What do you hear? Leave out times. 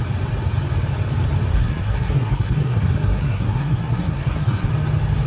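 A car driving, heard from inside the cabin: a steady low rumble of engine and road noise.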